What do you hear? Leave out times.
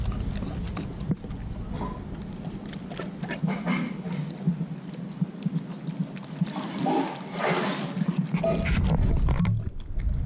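Dog eating raw chicken skin and sheep offal from a plastic tray: irregular wet chewing and smacking, with scattered clicks of teeth.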